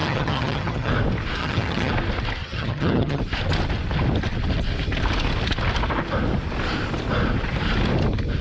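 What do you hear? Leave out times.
Yeti SB165 full-suspension mountain bike ridden fast down a dusty, rocky dirt trail: wind rushing over the camera microphone and tyres rumbling over the ground, with frequent short knocks and rattles from the bike over bumps and roots.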